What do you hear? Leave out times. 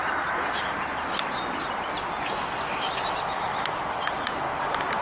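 Birds chirping in short, high notes throughout, over a faint steady background hiss.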